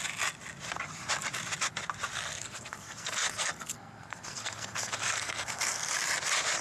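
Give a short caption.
A cardboard mailer being torn open by hand: bursts of tearing, scraping and crackling cardboard with sharp clicks.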